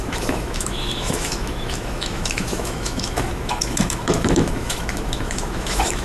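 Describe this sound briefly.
Several people eating puri with ghugni by hand at the same time: chewing and mouth smacks with many small clicks, over a low steady hum.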